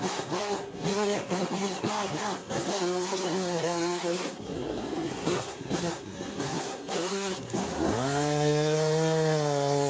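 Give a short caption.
Makita chainsaw cutting lengthwise along a log, its motor pitch wavering as the chain bites.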